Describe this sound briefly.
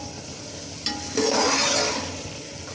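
Shredded vegetables being stirred and tossed with a metal spatula in a large metal pot, sizzling in hot oil over medium-high heat.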